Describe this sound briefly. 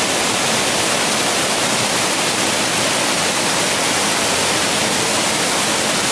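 The Black Linn waterfall on the River Braan: white water pouring over rocks in a steady, unchanging rush.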